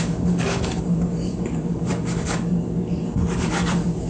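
Hands pressing and dividing soft pita dough on a floured countertop: soft rubbing and scraping strokes, and one low thump about three seconds in, over a steady low hum.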